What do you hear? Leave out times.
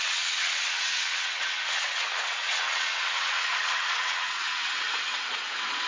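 Freight train passing close by, its wheels on the rails making a loud, steady rushing hiss.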